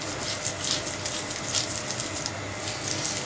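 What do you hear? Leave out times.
Metal spoon scooping the flesh out of a halved orange: soft, wet squelching and scraping in many short, irregular clicks, with a steady low hum underneath.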